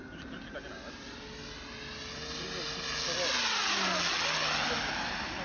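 Radio-controlled P-51D Mustang model (1500 mm wingspan) making a fast pass: its motor and propeller noise swells to a loud peak about four seconds in, the pitch dropping as it goes by, then fades as it flies away.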